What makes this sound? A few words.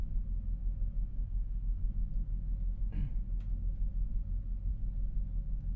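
background rumble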